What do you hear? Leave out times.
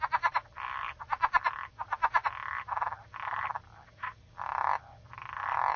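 Frogs calling.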